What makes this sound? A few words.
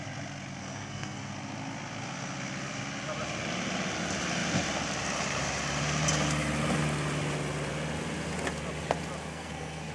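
SUV engine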